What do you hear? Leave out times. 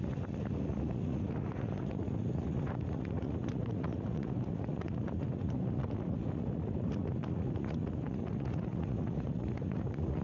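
Steady wind rumble buffeting the microphone of a moving motorcycle, with the ride's engine and road noise blended underneath and scattered light ticks.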